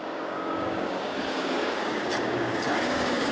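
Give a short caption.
Alpine A110 rally car accelerating hard past, its engine note rising steadily.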